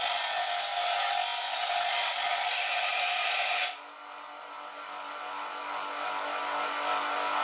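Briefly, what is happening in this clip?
Bench grinder running with a steady motor hum while a small metal part is pressed to its grinding wheel, giving loud hissing grinding spells that stop and start.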